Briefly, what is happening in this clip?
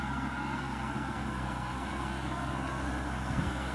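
JCB 3DX backhoe loader's diesel engine running steadily under load while it pushes soil with its front bucket.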